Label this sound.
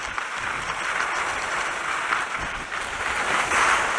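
skis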